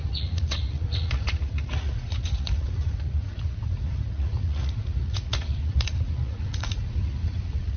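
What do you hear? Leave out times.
Shell of a large boiled tiger prawn crackling and snapping as it is peeled by hand, in scattered sharp clicks over a steady low background rumble. A few faint bird chirps come through in places.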